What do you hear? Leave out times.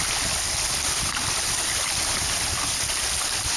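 Wind gusting on the microphone over small waves lapping at the lakeshore.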